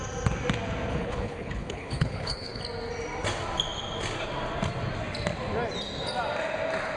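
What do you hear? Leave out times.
Basketball game on a hardwood gym floor: a basketball bouncing in repeated sharp knocks.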